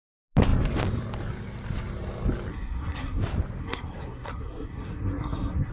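A loud knock as the phone starts recording, then a steady low rumble with more handling knocks, typical of wind on a phone microphone, and faint voices about four seconds in.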